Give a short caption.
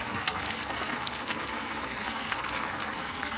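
Seafood paella simmering in a wide pan.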